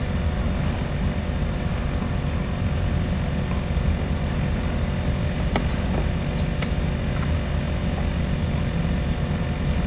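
Steady low background hum and hiss of room noise, with two faint clicks about six and seven seconds in.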